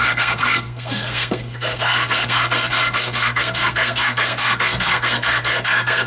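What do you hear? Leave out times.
Sandpaper on a stiff wooden sanding block rubbing rapidly back and forth over a carved basswood hull, a steady dry rasping of hand-sanding. There are three short breaks in the strokes.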